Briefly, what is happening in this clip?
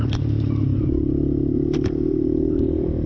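Single-cylinder ATV engine running while riding along, its pitch rising and falling with the throttle.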